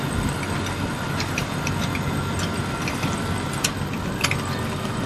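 Mainsail being hoisted on a sailing yacht: scattered sharp clicks and ticks from the halyard winch and rigging over a steady low hum, with a faint thin whine that stops about four seconds in.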